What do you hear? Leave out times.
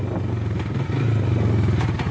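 Honda FourTrax 300 ATV's single-cylinder four-stroke engine running as the quad is ridden along a trail, its note dropping and rising a few times with the throttle.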